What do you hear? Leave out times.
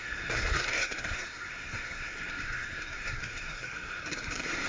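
Kawasaki KX250 dirt bike engine being ridden, revving up and falling back in pitch in repeated bursts of throttle, with quieter steady running and a rushing noise in between. A few sharp knocks come from the bike over the rough ground.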